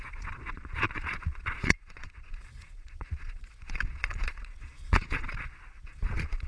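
Wind buffeting a body-worn action camera during a bungee fall and rebound, an irregular gusting rush with heavy low rumble. A couple of sharp knocks cut through it, about two and five seconds in.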